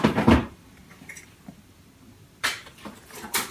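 Handling noises around a wooden box holding a plastic bag of ashes: a heavy, noisy bump just after the start, then two short sharp knocks or rustles near the end.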